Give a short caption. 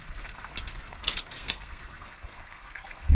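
Brook water trickling over a beaver dam.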